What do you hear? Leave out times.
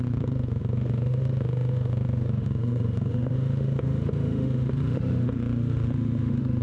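A vehicle engine runs steadily under load, its pitch drifting up and down with the throttle, with some rattling.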